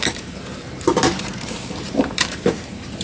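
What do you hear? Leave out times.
Light, irregular clicks and taps from hands working on a Lenovo Y460 laptop's open chassis, pressing the white wireless antenna cable into its routing in the base; about a dozen sharp ticks, unevenly spaced.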